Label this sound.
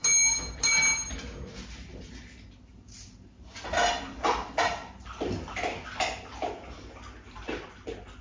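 bell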